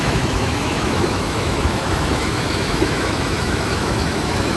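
Steady rushing and splashing of moving water in a lazy river.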